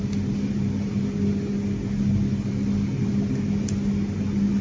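Steady low mechanical hum, with a couple of faint clicks.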